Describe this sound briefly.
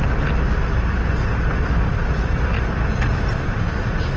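A moving vehicle's engine and road noise, heard from inside the cab as a steady low rumble.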